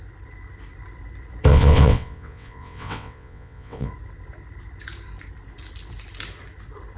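A quick run of three loud knocks about two seconds in, followed by a single fainter knock about two seconds later.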